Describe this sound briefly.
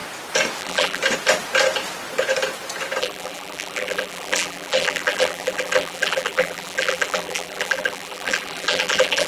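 Handmade wooden kinetic sculpture spinning and swinging on its pivots, its arms and rotors giving off an uneven run of light clicks and knocks with a faint ringing under them. It starts abruptly as the sculpture is set going.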